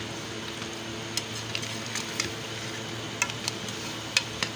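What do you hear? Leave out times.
Chicken feet frying in spice masala with a steady sizzle.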